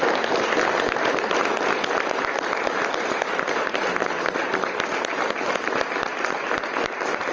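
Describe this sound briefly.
Audience applauding: dense clapping that breaks out right after the piece ends and carries on steadily, with single sharper claps standing out here and there.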